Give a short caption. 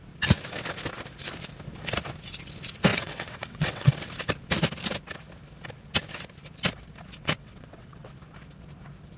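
Washing up by hand in a stainless steel sink: cutlery and pots clinking, knocking and scraping at irregular moments, with water swishing between them.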